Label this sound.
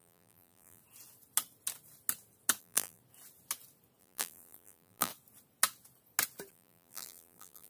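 wood snapping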